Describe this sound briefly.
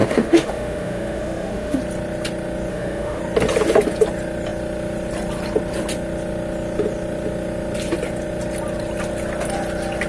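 Aquarium pumps humming steadily while water from a return pipe splashes into a tank.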